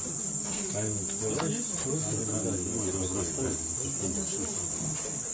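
Insects chirring steadily in summer vegetation, a continuous high-pitched hiss.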